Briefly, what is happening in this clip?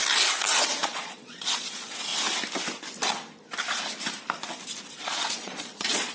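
Painted canvas being ripped apart by hand in several long tears, with bangles on the wrist clinking and rattling in between.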